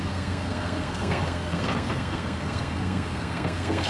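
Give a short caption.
Caterpillar 336E excavator's diesel engine running steadily while it digs and slews.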